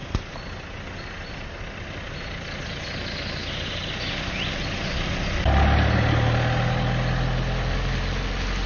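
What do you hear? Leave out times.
Dacia Dokker van's engine running at low speed, growing louder as it approaches.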